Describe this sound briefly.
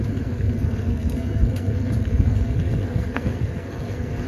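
A vehicle driving slowly along a narrow, uneven road: a steady low engine and road rumble with a faint hum, and a few knocks from bumps.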